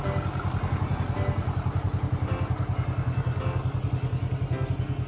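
A motor vehicle's engine idling with a steady, low, rapidly pulsing throb.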